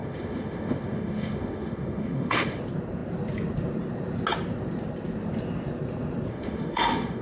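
Metal spoon scooping boiled macaroni from an aluminium pot into a baking dish, with three light clinks of the spoon against the pot and dish; the last clink, near the end, is the loudest.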